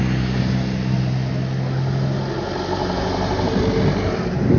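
Minibus engine running close by: a steady hum for about three seconds, then a shifting, less even sound as the vehicle moves along the road.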